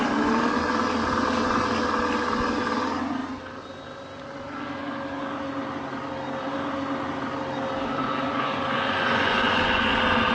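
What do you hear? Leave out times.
Homemade Pelton-wheel micro-hydro turbine running, its rewired Smart Drive washing-machine motor working as a generator, with a steady whine over the rush of the water jet. It sounds like a washing machine on spin cycle.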